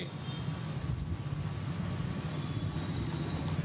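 A steady low rumble of a running engine.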